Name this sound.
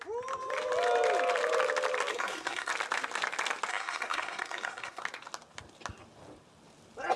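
applause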